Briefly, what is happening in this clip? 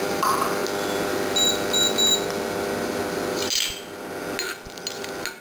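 Steady electrical hum from an induction cooktop heating an aluminium kadai.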